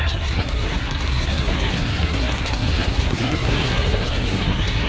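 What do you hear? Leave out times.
Heavy wind buffeting on the microphone of a Kawasaki Ninja 250 riding at road speed: a loud, steady low rumble, with engine and road noise underneath.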